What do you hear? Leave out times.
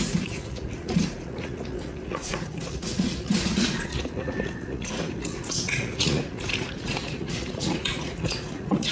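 Close-miked eating of juicy roast chicken by hand: wet chewing, lip smacks and irregular sharp clicks.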